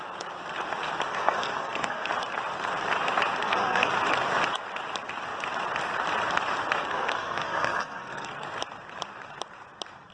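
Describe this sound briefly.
Audience applauding.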